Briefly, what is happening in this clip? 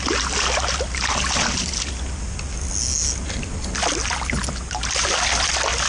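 A hooked fish thrashing and splashing at the water's surface next to the boat, in three irregular flurries of splashes.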